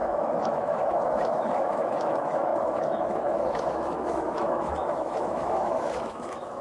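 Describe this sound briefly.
Homemade 12-volt washing machine running: a battery-powered motor drives a salvaged back-and-forth agitator transmission, churning clothes in soapy water, with faint clicks.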